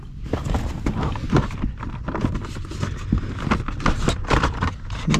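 A run of irregular clicks, knocks and rustles from the hard plastic housing of a car instrument cluster being handled.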